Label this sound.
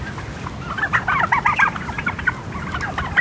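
turkey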